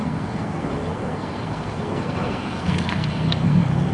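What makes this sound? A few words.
bird bathing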